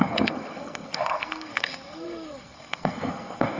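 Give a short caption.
Aerial firework shells bursting: an irregular run of sharp bangs and crackles that come in clusters, with short gaps between volleys.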